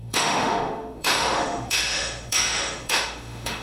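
A hand hammer striking a thin copper sheet shaped over a metal stake: about six blows, a little under a second apart, each leaving a short metallic ring, the last blow lighter.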